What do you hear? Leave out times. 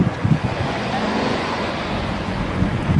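A car driving past on an asphalt street, tyre and engine noise, with wind buffeting the microphone in gusts.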